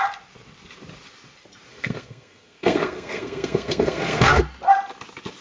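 A dog barks in the room: one short bark at the start and another about four and a half seconds in. In between comes a louder spell of rustling and handling noise lasting about two seconds, with a dull thump near its end.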